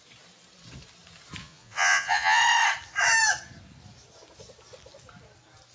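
A rooster crows once, loud, for about a second and a half beginning about two seconds in.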